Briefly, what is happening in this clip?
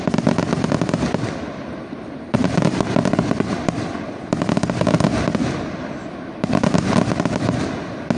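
Fireworks display.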